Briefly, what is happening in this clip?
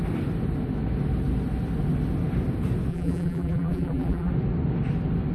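Steady low hum of running machinery, with a faint steady whine and a few soft clicks.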